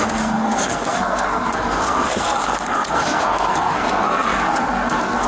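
Steady traffic and vehicle noise, with scattered knocks and rustles as gloved hands move cardboard boxes in a car trunk.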